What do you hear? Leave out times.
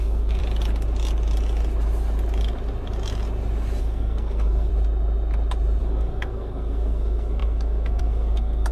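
Hyundai Tucson 2.0-litre turbo-diesel idling, heard from inside the cabin as a steady low rumble, with light clicks of dashboard buttons being pressed.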